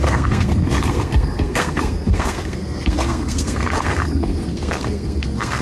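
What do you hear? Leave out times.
Footsteps of a few people walking on a gravel trail.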